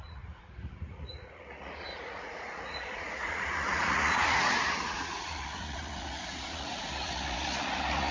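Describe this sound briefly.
Road traffic passing close by.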